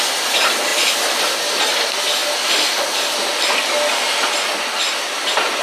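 Steam-hauled train, behind LMS Black Five 4-6-0 No. 45428, rolling slowly alongside a station platform, heard from a carriage window: a steady hiss with irregular clicks and knocks from the wheels and carriage.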